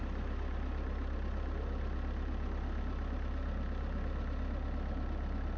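Bobcat skid steer's Kubota diesel engine idling steadily and loudly.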